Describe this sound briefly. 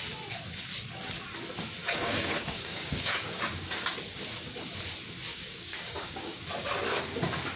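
Cow being milked by hand: jets of milk squirting into a metal bucket, a hissing splash that pulses with each squeeze of the teats.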